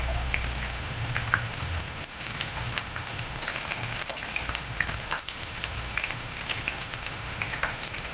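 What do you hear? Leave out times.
Batter-coated rolled tempe (tempe mendoan) deep-frying in hot oil in a pan: a steady sizzle with fine crackling throughout.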